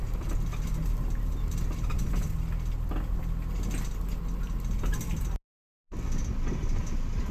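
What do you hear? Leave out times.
Inside a moving van-type ambulance: steady engine rumble and road noise heard from the rear cabin.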